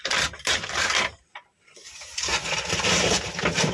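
Scrap television circuit boards clattering and scraping as they are handled and laid on a pile: several sharp knocks in the first second or so, a short pause, then a longer stretch of rattling and rustling.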